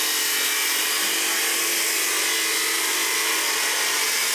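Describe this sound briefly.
Abrasive metal chop saw cutting through steel studs clamped in its vise: a loud, steady grinding hiss over the whine of the motor.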